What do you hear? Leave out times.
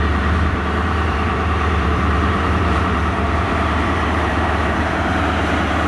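First Great Western HST (InterCity 125) moving along the platform: steady diesel engine drone with the wheel and rail noise of its Mark 3 coaches.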